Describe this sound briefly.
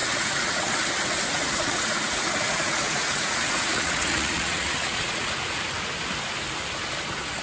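Hot spring water running and splashing through a rocky channel.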